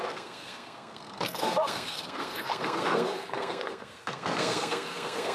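Dirt jump bike's tyres rolling over packed dirt jumps and berms, a steady rushing noise, with sharp thumps about a second and a half and about four seconds in.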